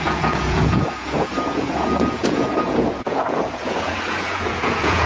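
Diesel engines of heavy earthmoving machinery running, with a backup alarm beeping repeatedly in the first half. The engine rumble grows louder near the end.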